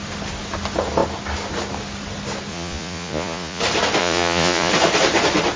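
A mountain-bike wheel and tubeless tyre being handled: scattered knocks and rubbing, then a dense rattling clatter for about two seconds near the end.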